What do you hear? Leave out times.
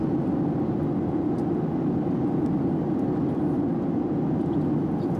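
Steady in-flight cabin noise of a Boeing 737-800, heard from a window seat by the wing: the drone of its CFM56 engines and the rush of air past the fuselage, unchanging throughout.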